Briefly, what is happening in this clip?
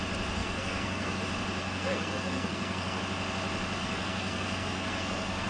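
A vehicle engine idling steadily, a constant low hum with faint, indistinct voices over it.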